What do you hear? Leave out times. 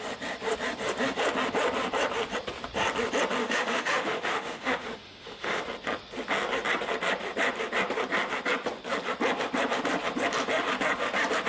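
Handsaw sawing back and forth through a polymer drainage channel and its plastic grate in one cut, in steady rasping strokes.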